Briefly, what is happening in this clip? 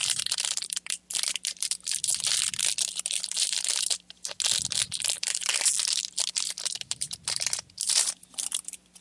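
Foil wrapper of a Pokémon TCG Vivid Voltage booster pack crinkling and tearing as it is opened.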